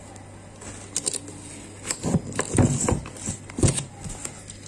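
BMW E39 ignition lock assembly handled with its key in the cylinder: a string of sharp metallic clicks and knocks with keys rattling, thickest about two to four seconds in.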